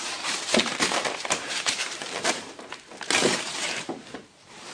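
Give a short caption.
Plastic packaging wrap crinkling and rustling in irregular bursts as it is handled and pulled back from foam model-airplane parts in a styrofoam box.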